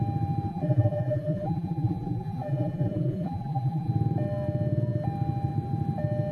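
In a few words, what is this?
level crossing alarm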